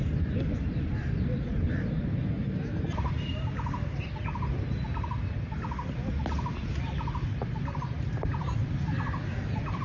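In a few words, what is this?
bird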